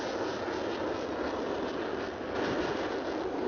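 Dassault Rafale Marine's twin M88 jet engines at takeoff power, a loud, steady rushing noise that swells briefly about two and a half seconds in.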